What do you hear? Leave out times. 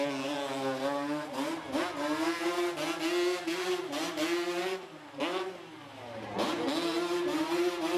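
Sport quad bike (ATV) engine revving hard and repeatedly, its pitch rising and falling over and over as the quad is thrown through tight turns on pavement.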